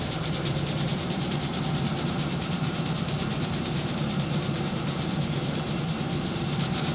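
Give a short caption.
Fingertips scrubbing a thick shampoo lather into a client's hair and scalp.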